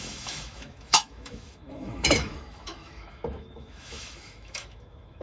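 Sharp clicks and knocks of metal parts and tools being handled in a car's engine bay: one loud click about a second in, a heavier knock about a second later, and a lighter click near the end.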